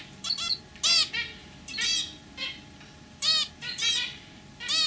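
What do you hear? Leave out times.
Zebra finches calling.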